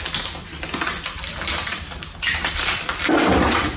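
Light clicks and taps of small decorating items and utensils being handled over cupcake tins on a kitchen counter, with a louder knock about three and a half seconds in.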